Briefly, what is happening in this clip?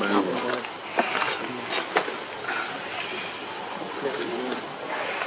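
A steady, high-pitched chorus of insects droning without a break. Short, lower sounds come and go a few times over it.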